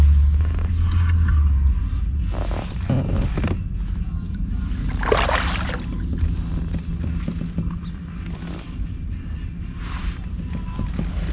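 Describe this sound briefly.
Water sloshing and splashing around a fishing kayak while a hooked bass is played on rod and line, in short scattered bursts over a steady low hum.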